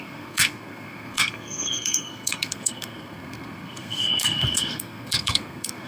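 Typing on a computer keyboard: two single keystrokes, then short quick runs of key clicks.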